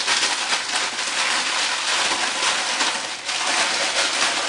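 Clear plastic packaging crinkling and rustling steadily as it is handled and pulled open.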